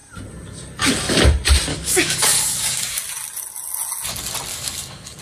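Off-camera handling noise: rustling with a few dull knocks about one and a half seconds in, then quieter rustling.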